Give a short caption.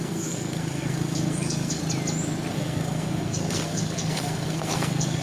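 Wild birds calling.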